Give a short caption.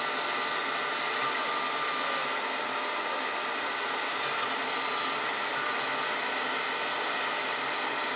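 General Gorilla CNC router carving a pattern into a wooden board: the spindle runs with a steady high whine over a continuous rushing noise as the bit cuts.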